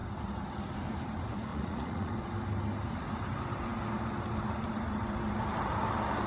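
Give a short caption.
Road and engine noise of a slowly moving car, heard from inside the cabin.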